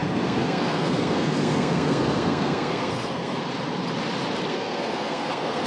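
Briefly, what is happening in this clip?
Film soundtrack of a storm at sea.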